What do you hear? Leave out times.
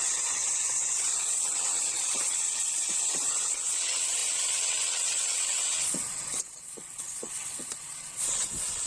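Pieces of goat head meat, rubbed with turmeric and salt, sizzling loudly as they fry in hot oil in a wok.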